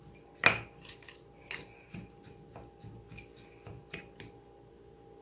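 Wooden spatula stirring cooked rice in a bowl: faint, irregular taps and scrapes of the spatula against the bowl, the loudest about three-quarters of half a second in.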